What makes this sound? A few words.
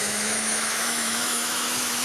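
diesel truck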